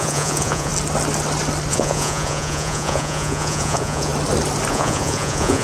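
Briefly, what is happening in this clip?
Nissan Frontier pickup driving slowly over a gravel trail, heard from a camera mounted on its side: a steady low engine drone under the rush of tyres on gravel and wind on the microphone.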